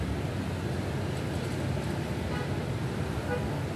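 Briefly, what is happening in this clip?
Steady rumble of road traffic.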